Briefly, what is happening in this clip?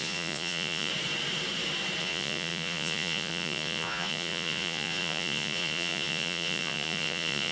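Table saw running steadily, with several spells of the blade ripping thin strips off a cherry board.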